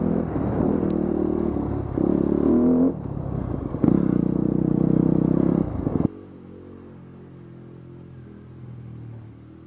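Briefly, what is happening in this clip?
Dirt bike engine revving up and falling back again and again as it is ridden on a trail.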